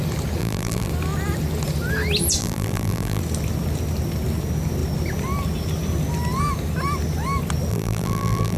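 Baby macaque giving short cries that rise and fall, several in a row, over a steady low motor-like hum; a quick rising whistle about two seconds in.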